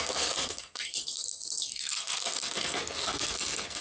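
Packaging crinkling and crackling as it is opened by hand to get a necklace set out.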